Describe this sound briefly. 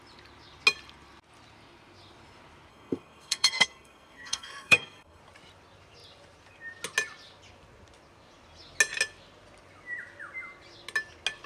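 Metal ladle and spoons clinking against an aluminium pot, a glass dish and ceramic plates while food is dished up, in scattered single clinks.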